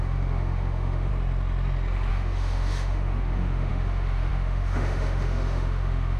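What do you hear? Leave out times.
Motorcycle engine running at low speed.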